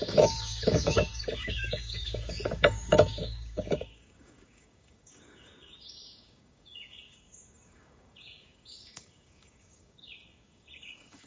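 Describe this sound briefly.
Knocks and clinks of a large insulated water jug and its lid being handled on a truck tailgate, over a low steady hum.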